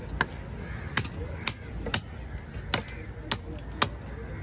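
A broad fish-cutting knife chopping fish into pieces on a wooden chopping block: about eight sharp chops, irregularly spaced, roughly two a second, over a low steady background murmur.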